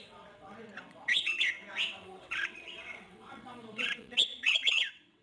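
Red-whiskered bulbul kept as a decoy bird calling from its trap cage in several short bursts of quick, sweeping notes, the loudest between about three and a half and four and a half seconds in.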